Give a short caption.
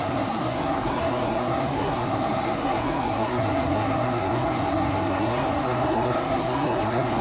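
Mobile crane engine running steadily during a lift, a continuous hum.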